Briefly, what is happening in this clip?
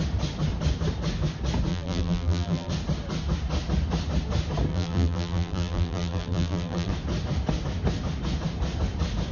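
WW&F No. 9, a two-foot-gauge Forney steam tank locomotive, working along the line.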